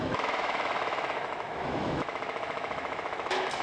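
Pneumatic rivet gun hammering a rivet into aluminium sheet in a rapid run of blows, starting about a third of a second in and lasting about three seconds.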